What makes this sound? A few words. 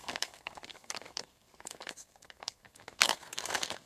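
plastic packaging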